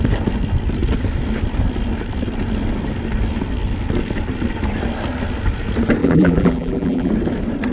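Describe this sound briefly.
2019 Santa Cruz Blur mountain bike rolling along a dirt singletrack: a steady rumble of tyres on dirt and the bike rattling over the ground.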